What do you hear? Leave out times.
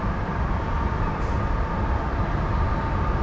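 Steady low rumble and hum of an underground subway platform with no train at it, with two faint steady tones over the rumble.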